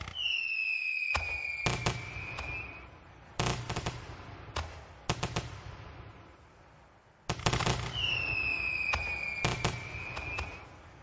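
Fireworks going off: a string of sharp bangs, each with a rumbling, echoing tail, and twice a whistle that falls slightly in pitch for about three seconds.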